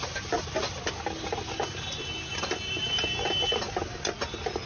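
Steel ladle scraping and clinking against an iron wok as chilli chicken gravy is stirred, a quick irregular run of knocks and scrapes, over a steady low rumble.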